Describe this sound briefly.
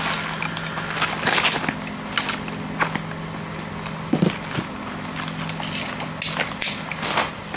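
Willow branches being handled and woven into a wattle frame: rustling with scattered sharp clicks and cracks of twigs.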